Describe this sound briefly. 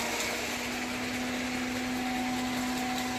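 A John Deere tractor's diesel engine driving a silage chopper, running steadily with a constant whine.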